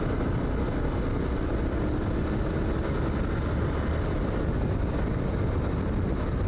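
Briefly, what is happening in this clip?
Motorcycle engine running while riding at road speed, under a steady heavy rumble of wind on the microphone.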